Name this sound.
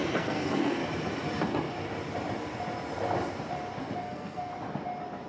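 crossing bell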